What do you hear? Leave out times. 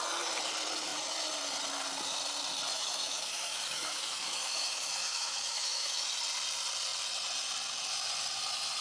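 Mechanical Planet Robot tin wind-up toy's clockwork drive and face-mask spark mechanism running as it walks: a steady, loud rasping whir. It starts suddenly as the toy is set going.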